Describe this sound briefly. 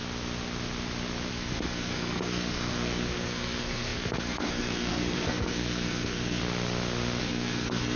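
Steady electrical hum with hiss, broken by a dozen or so scattered short clicks.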